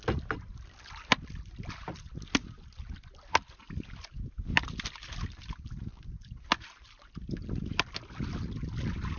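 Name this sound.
boat knocks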